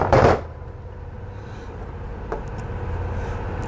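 Metal wire cutters set down on a workbench with a brief clatter about half a second in, then a steady low background hum with a couple of faint clicks.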